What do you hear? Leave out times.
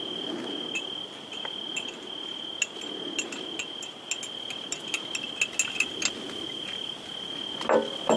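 A cricket singing one steady, high, unbroken trill.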